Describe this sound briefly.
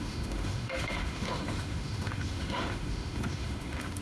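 A dog handling a stick on asphalt: scattered light clicks and scrapes.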